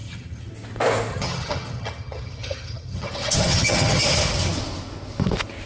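German Shepherd chewing and crunching a raw chicken drumstick bone in irregular bursts, loudest in the middle, with one sharp knock near the end.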